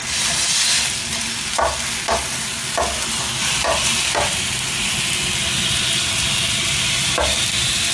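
Snow melting in a hot wok with a steady sizzle that grows stronger about halfway through. A spatula stirs it and knocks sharply against the pan six times, mostly in the first half.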